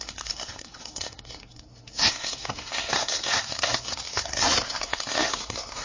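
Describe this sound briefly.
Wrapper of a Panini Certified football card pack crinkling and tearing as it is ripped open by hand.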